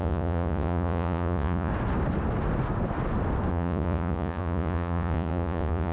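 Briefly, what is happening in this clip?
Steady wind rumble on the microphone mixed with the noise of street traffic, with no single sound standing out.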